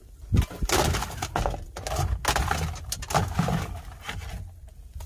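Crunching and crackling of dry leaves and debris in irregular bursts, lasting about three seconds.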